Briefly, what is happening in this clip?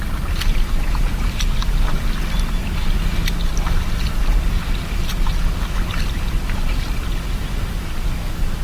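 Kayak being paddled on calm water: a steady low rumble.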